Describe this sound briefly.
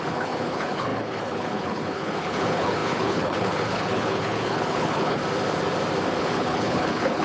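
Hitachi Zaxis 350 LCN excavator's diesel engine running steadily under hydraulic load.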